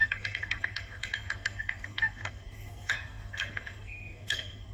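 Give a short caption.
Metal spoon clinking against a glass tumbler while stirring turmeric powder into water: runs of quick, sharp ringing taps with short pauses between the runs.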